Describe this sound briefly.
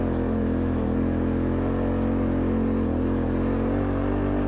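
1000 cc V-twin ATV engine running at steady, fairly high revs under load while climbing a dirt trail.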